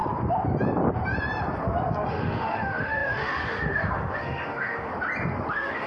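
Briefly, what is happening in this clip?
Heavy rain pouring down on a street.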